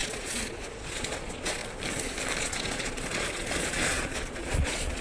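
White packing wrapping crinkling and rustling as hands unwrap it from a camera box, with a soft bump about four and a half seconds in.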